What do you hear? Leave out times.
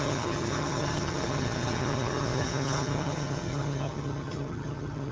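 Vehicle-mounted electric winch running under load, a steady whine with many tones over engine noise, as it pulls a car bogged in sand.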